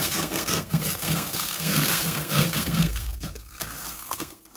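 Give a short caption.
Hands rummaging in a freezer, scraping and crunching frost and ice.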